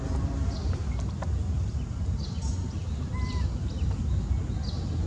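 Outdoor ambience with a steady low rumble and scattered short, high-pitched animal chirps. A brief flat two-note squeak comes a little before three and a half seconds in.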